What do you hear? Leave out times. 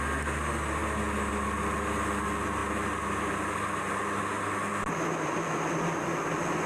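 Electric blender motor running steadily, whirring as it blends a full jar of liquid flan batter.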